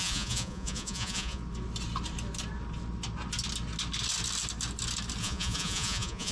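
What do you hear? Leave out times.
Aluminium foil crinkling in short bursts as raw fish fillets are laid on a foil-lined baking sheet, over a steady low hum.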